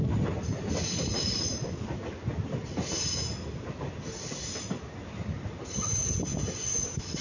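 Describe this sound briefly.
Passenger train's ICF coach wheels squealing against the rails on a sharp curve: high-pitched squeals come and go over and over above the steady rumble and clatter of the wheels on the track.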